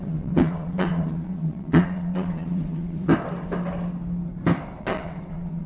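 Alpine coaster cart rolling down its metal rail track: a steady low hum from the running wheels, with sharp knocks about six times at uneven intervals as it runs along the track.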